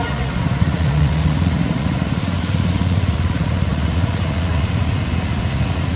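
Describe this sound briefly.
Road traffic driving through shallow floodwater: a steady rumble of engines and tyres swishing through water.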